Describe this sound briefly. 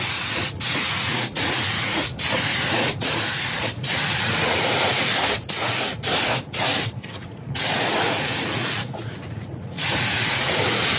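Compressed-air gravity-feed spray gun hissing as it sprays epoxy primer onto a car fender. It comes in passes, broken by many short stops as the trigger is released, with a few longer pauses.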